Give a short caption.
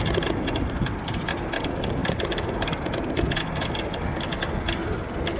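Electric cargo bike being ridden at around 13 mph: a steady rush of wind and tyre noise.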